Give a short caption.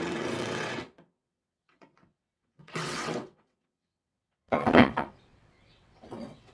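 Makita cordless impact driver driving screws into pine.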